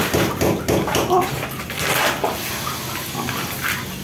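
Hands working loose potting soil in a plastic plant pot: short scraping and rustling sounds in the first second or so, then a brief hiss of soil moving about two seconds in.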